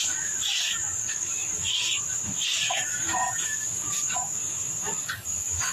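Fingers stirring dry flour in an aluminium bowl, making soft rustling scrapes about once a second, then fainter. A steady high-pitched whine runs in the background.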